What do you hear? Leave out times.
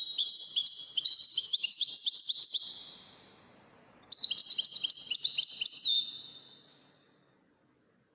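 Caged European goldfinch singing.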